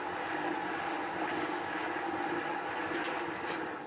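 Homemade mini lathe running: the DC motor and belt-and-pulley drive turn the spindle with a steady hum, while a paper towel rubs shellac onto the spinning wood. The sound drops away near the end.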